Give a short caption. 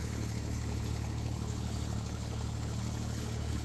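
IMT 549 DV tractor's diesel engine running steadily under load, heard from the driver's seat, as it pulls a SIP Tornado 80 corn picker through the standing crop.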